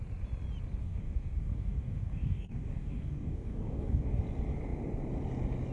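Low wind rumble over open water, with a few faint, short high chirps, likely birds, in the first half. About halfway through, a low, steady engine hum from a distant motor joins it.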